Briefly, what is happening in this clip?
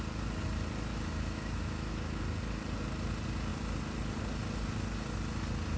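Diesel engine of a high-reach demolition excavator running steadily with a low drone.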